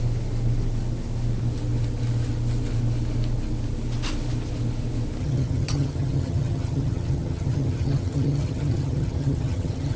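Steady low hum with a slight waver, with two faint clicks about four and five and a half seconds in.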